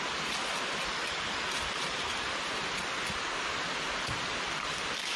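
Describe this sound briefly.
Large knife whittling a wooden stick: faint sharp scraping ticks over a steady hiss.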